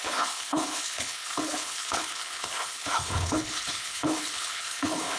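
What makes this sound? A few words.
stirring frying pan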